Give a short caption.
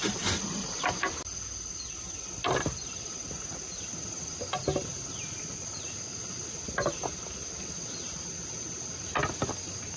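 Steady high chirring of insects, with scattered sharp wooden knocks and clacks from bamboo poles being handled, sawn and set down.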